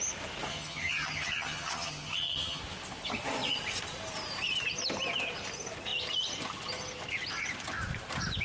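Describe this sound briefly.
Small birds chirping and singing in short repeated phrases throughout, with scattered light clicks from the thermostat housing and bolts being handled.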